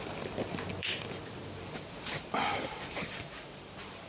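A single sharp click about a second in, followed by a few softer knocks and rustles of handling.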